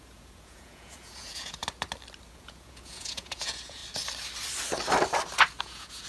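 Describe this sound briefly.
Sheets of printed paper rustling and sliding against each other as they are lifted, turned over and laid down on the stack.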